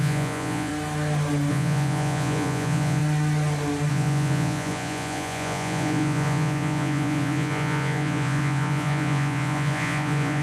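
Concrete vibrator running with a steady hum, its pitch dipping and wavering briefly about five seconds in.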